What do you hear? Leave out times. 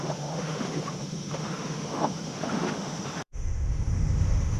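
Steady high-pitched insect drone with scattered faint rustles and clicks.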